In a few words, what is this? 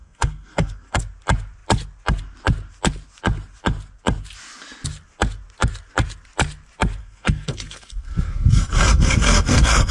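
ax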